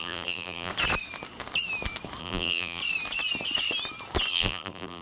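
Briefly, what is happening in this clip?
Fireworks and firecrackers going off: many sharp bangs at irregular intervals.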